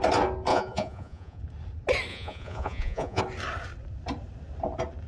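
Irregular clicks, clinks and knocks of a part being handled and fitted back onto a car's underbody by hand, with a short scrape about one and a half seconds in.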